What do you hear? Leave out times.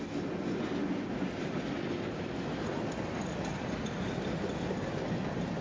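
Freight train of covered hopper cars rolling past, a steady rumble of steel wheels on the rails with scattered clicks from the rail joints.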